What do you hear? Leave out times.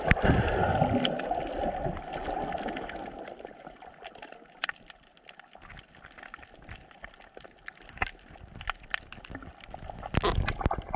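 Water sloshing and bubbling, muffled by being picked up underwater.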